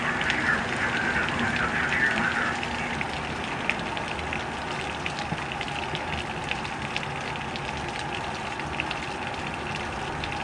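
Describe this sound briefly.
Steady hurricane rain falling on lawns, pavement and standing floodwater, a dense hiss of many small drop ticks.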